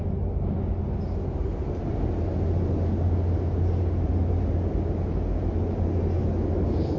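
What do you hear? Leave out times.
Moscow Metro train running between stations, heard from inside the carriage: a steady low hum under continuous wheel-and-rail rumble.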